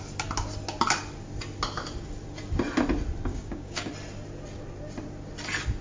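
Spoon scraping and tapping against a pan as jaggery powder is stirred into ghee to melt, in faint irregular clicks and scrapes over a low steady hum.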